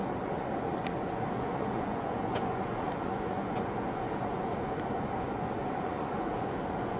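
Steady road and engine noise heard inside a moving car, with a faint steady hum and a few light ticks. The sound cuts off suddenly near the end.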